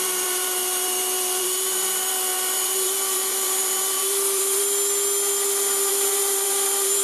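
Dremel rotary tool running steadily at high speed, polishing the top of a small stainless-steel revolver part. Its whine holds steady, creeping up slightly in pitch.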